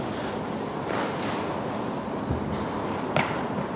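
Steady hall background noise with a few light foot contacts as an athlete steps off a low box into a knee-drive drill, the sharpest a little after three seconds in.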